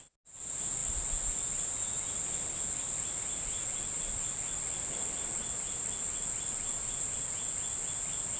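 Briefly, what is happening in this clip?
Steady chorus of insects, a continuous high-pitched buzz with a faint pulsing underneath.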